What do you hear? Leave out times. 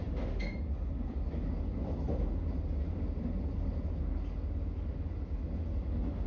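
Vande Bharat Express train running at speed, heard from on board: a steady, loud running noise with a heavy low rumble and a few faint clicks.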